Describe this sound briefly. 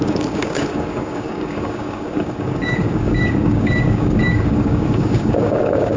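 Water boiling hard around whole potatoes in a stainless-steel pot under a glass lid on high heat.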